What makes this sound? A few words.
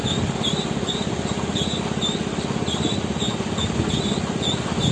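insect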